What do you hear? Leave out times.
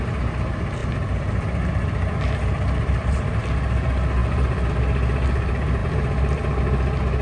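Semi truck's diesel engine running steadily on the road, a low drone throughout.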